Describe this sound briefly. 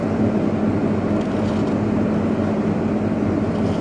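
Felt-tip marker scratching on paper in short strokes over a steady background hum.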